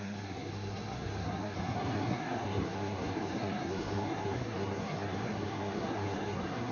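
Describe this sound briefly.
Diesel engines of two Preet combine harvesters running steadily while one tows the other, stuck in a ditch, out on a strap.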